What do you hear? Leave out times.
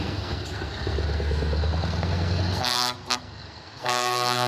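Scania heavy trucks' diesel engines pulling away and driving past one after another.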